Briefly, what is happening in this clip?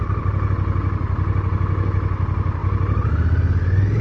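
Honda Rebel 1100's parallel-twin engine running at low speed, its revs repeatedly rising and falling as the throttle is opened and closed.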